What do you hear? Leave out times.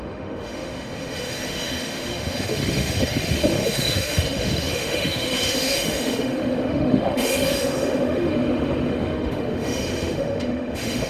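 An LNER InterCity 225 train, a Class 91 electric locomotive hauling Mark 4 coaches, rolling past with a rumble.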